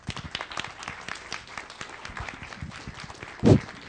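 Audience applauding at the end of a talk, a steady patter of hand claps, with one brief louder sound near the end.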